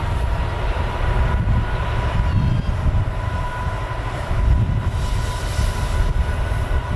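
Peppercorn A1 three-cylinder Pacific steam locomotive 60163 Tornado on the move, a steady low rumble with a thin steady tone over it. A spell of hissing comes about five seconds in.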